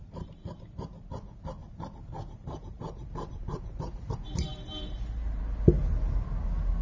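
Steel tailor's shears snipping through cotton blouse fabric in quick, even strokes, about four a second. About four and a half seconds in there is a metallic clink, then a sharp knock, and the cloth is handled on the table.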